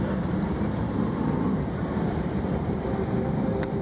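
A pack of BriSCA F1 stock cars racing past, their V8 engines running together in a loud, steady din, with one sharp click near the end.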